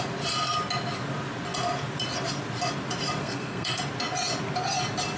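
A spoon scraping and clinking repeatedly against a frying pan as thick paneer gravy is scooped out of it into a steel bowl. Short irregular clicks and scrapes, with one sharper knock about three and a half seconds in.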